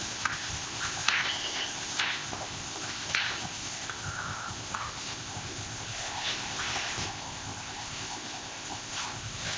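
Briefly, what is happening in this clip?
Kitchen knife cutting a carrot on a plastic cutting board: irregular taps and cuts against the board, over a steady hiss.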